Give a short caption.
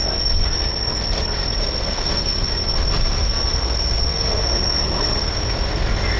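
Freight train of loaded rail flatcars rolling around a curve.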